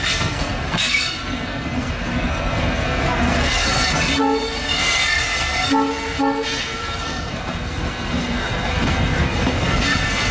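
Diesel locomotives running light with a steady engine rumble and wheel noise on the rails. A multi-tone locomotive air horn sounds about four seconds in, then gives two short toots about two seconds later.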